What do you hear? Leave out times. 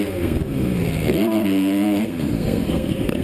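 Motocross bike's engine heard from the rider's onboard camera, revving hard and repeatedly rising and falling in pitch. The throttle shuts off briefly several times, at corners and gear changes.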